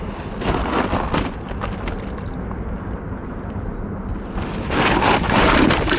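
Hooked trout splashing at the surface, once briefly about half a second in and then louder and longer near the end as it is brought to the landing net, over a steady low wind rumble on the microphone.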